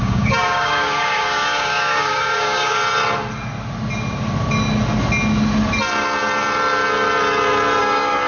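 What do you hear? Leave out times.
Diesel freight train's lead-locomotive air horn sounding the grade-crossing signal, long, long, short, long, as the train passes close by under power.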